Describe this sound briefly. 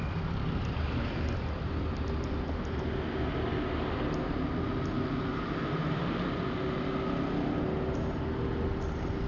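Honda Zoomer-X scooter engine running on the road, its pitch rising and falling with speed, over steady city traffic noise.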